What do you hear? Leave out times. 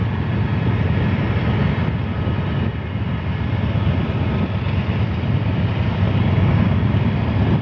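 Canadian Pacific diesel-electric freight locomotives working hard as an eastbound train climbs the grade.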